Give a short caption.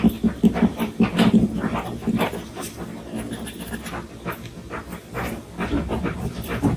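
Charcoal pencil scratching on paper in short, quick shading strokes.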